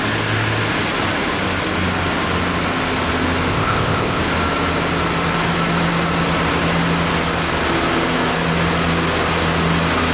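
Diesel train engine running steadily with a low hum, a faint high tone sliding slowly down through the middle.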